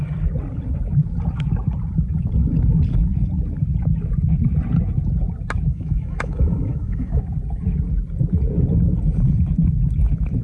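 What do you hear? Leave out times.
Underwater sound through a submerged camera while snorkeling: a steady low rumble of moving water with scattered faint clicks.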